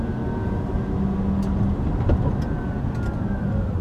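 Cabin sound of the Lucid Air prototype electric sedan rolling slowly: a steady low road and tyre rumble with a faint whine from the electric drive as the car slows under regenerative braking. A few light clicks.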